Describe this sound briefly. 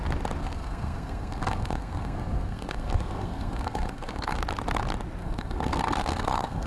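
Riding noise: a steady low wind rumble on the microphone, with scattered clicks and rattles.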